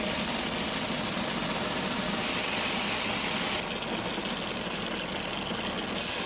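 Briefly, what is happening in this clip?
Water spraying from a hand-pump pressure sprayer's nozzle onto a hanging bicycle chain in a plastic tote.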